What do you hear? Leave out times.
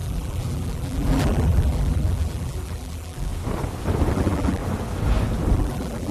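Heavy rain falling steadily with rolling thunder.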